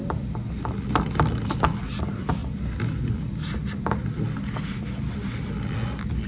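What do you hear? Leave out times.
Metal spoon pressing and digging into cold, packed starch powder in a glass bowl, giving scattered sharp squeaky crunches and clicks, about a dozen, over a steady low hum.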